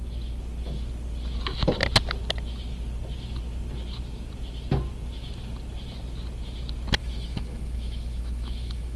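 Large moth striking a window pane: a quick flurry of taps about one and a half seconds in, then single knocks near the middle and again about six and a half seconds in. A high chirping pulses about twice a second throughout.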